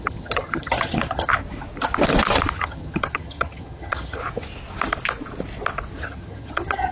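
Irregular light clicks and taps, several a second, with a louder scuffing burst about two seconds in.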